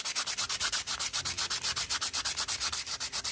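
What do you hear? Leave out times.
Rapid, steady rubbing strokes on a coconut shell being scrubbed and polished to a gloss, with a few short pauses.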